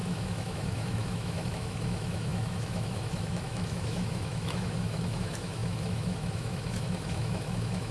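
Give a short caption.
A car's V8 engine idling steadily.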